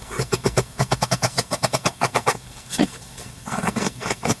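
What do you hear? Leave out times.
Tailor's shears cutting through thin linen fabric.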